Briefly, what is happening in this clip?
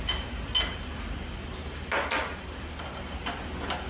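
Open-end steel wrench and steel hold-down clamps clinking on the cast-iron table of a metal planer as the clamps and nuts are worked loose: scattered sharp metal clinks at irregular intervals.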